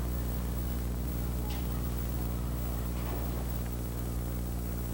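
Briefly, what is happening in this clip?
Steady electrical mains hum with a stack of evenly spaced overtones on the soundtrack of a 1980s videotape, with a few faint, brief sounds above it.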